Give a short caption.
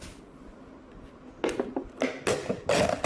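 Clear plastic film being torn and crumpled off a paper instant-noodle cup: irregular crinkling and crackling.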